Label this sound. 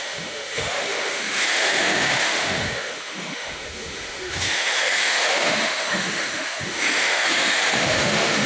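waves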